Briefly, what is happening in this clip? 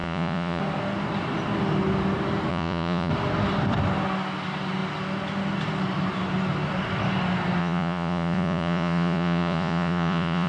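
Claas Jaguar 870 self-propelled forage harvester chopping grass silage from the windrow, with a tractor and trailer running alongside.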